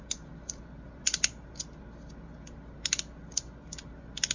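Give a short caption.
Double-sided magnetic fidget slider being slid back and forth in the hand, its plates clicking as they snap into place: irregular sharp clicks, some in quick pairs and threes.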